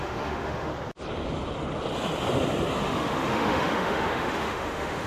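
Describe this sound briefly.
Sea surf washing in steadily, with wind buffeting the microphone.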